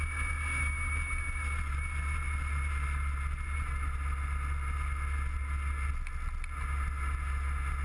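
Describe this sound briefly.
Motorcycle riding at a steady speed, heard from a camera mounted on the bike: a steady, loud low rumble of engine and wind, with a thin steady whine above it.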